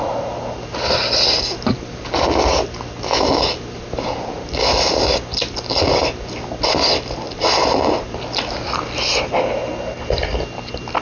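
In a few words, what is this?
noodle slurping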